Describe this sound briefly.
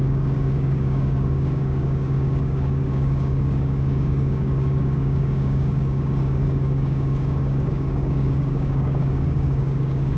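Helicopter in flight: a steady, unchanging drone of engine and rotor, a strong low hum with higher tones above it.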